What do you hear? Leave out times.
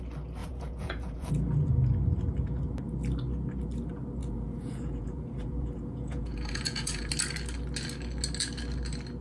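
Close-up eating sounds: chewing and crunching of fresh rice-paper spring rolls and perilla-oil buckwheat noodles, with scattered sharp clicks of chopsticks and a wooden spoon against ceramic dishes.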